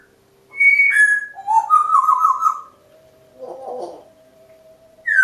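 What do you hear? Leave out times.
Two Congo African grey parrots making their relaxed bedtime 'winding-down' noises: a string of short whistles, squeaks and chirps, many gliding up or down in pitch.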